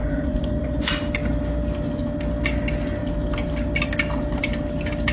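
Metal fork beating eggs with tomato and cilantro in a bowl: irregular clicks and taps of the fork against the bowl, the sharpest about a second in, over a faint steady hum.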